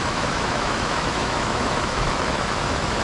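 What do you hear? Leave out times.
Heavy rain falling steadily on pavement and grass in a sudden downpour, an even hiss.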